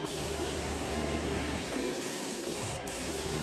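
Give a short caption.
Gravity-feed air spray gun hissing as it sprays epoxy coating onto a condenser coil.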